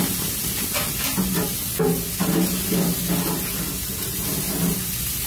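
Steak and sausages sizzling on a grill's griddle plate in a steady hiss, with a few sharp knocks; the loudest comes near the end.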